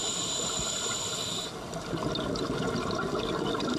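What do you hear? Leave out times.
A scuba regulator breathing underwater.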